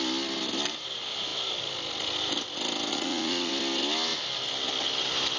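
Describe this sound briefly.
Dirt bike engine revving as it is ridden along a trail.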